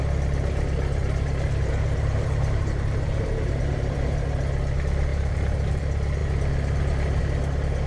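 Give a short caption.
Cessna 150L's four-cylinder Continental O-200 engine and propeller running steadily at low power while taxiing, heard loud inside the cabin.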